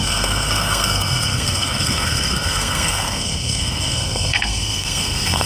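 A steady outdoor insect chorus, cricket-like, with a quick pair of sharp clicks about four and a half seconds in.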